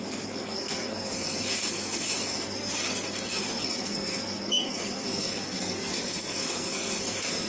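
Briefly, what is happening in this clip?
Room tone.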